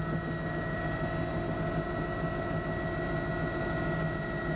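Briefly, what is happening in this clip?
Bell 206B-3 JetRanger III helicopter in flight, heard from inside the cabin: the turbine engine and gearbox whine as several steady high tones over a dense low rumble from the rotor and airframe.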